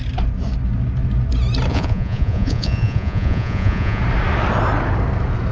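Steady low wind rumble on the microphone of a road cyclist riding, with road noise; a rush of noise swells and fades about four to five seconds in, and a short high beep sounds about three seconds in.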